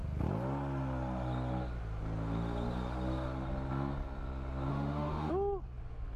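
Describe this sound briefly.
Yamaha TMAX 560's parallel-twin engine through a Termignoni titanium full exhaust, pulling hard under acceleration with a crunchy note.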